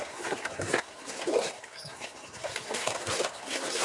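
Wet chicken-manure slurry sloshing and churning as a hand-cranked steel paddle mixer turns it in a concrete biogas inlet pit, with irregular knocks from the mixer. The droppings are being mixed with water into a slurry that will flow on to the digester.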